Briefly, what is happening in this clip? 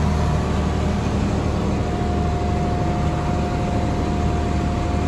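Farm tractor engine running steadily as it pulls a disc harrow along a dirt road.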